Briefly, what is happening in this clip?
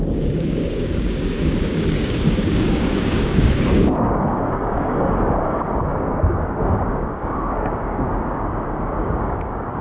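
Rushing, splashing water at a water slide with a low rumble.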